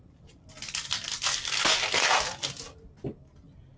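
Trading cards and foil pack wrappers being handled: soft rustling and crinkling for about two seconds, with one sharp click in the middle.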